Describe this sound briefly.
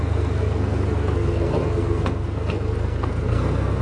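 Tractor diesel engine running under way.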